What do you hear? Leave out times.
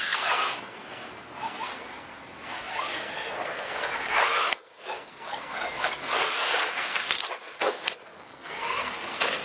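An FTX Vantage RC buggy's 2950kv brushless motor and shaft drivetrain whining as it runs on asphalt, the pitch rising and falling again and again as the car speeds up, slows and passes.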